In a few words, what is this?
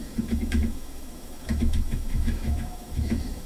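computer mouse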